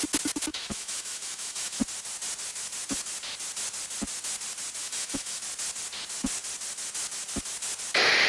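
Steady static hiss with a dull low thump about once a second, seven in all. Near the end a loud burst of static cuts off suddenly.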